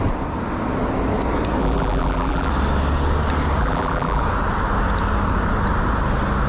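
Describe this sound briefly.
Road traffic noise heard from a bicycle moving along a city street: a steady low rumble with a noisy haze over it and frequent sharp ticks.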